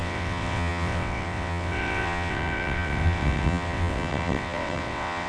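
JR Hokkaido 283 series diesel train moving slowly, its engines rumbling low. A steady horn-like tone sounds for about a second and a half, starting about one and a half seconds in.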